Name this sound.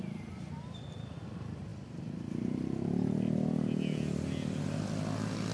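vehicle engine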